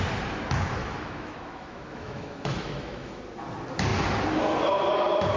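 Basketball bounced twice on a gym floor, a lone thud a couple of seconds later, then shouting voices rising from about three and a half seconds in.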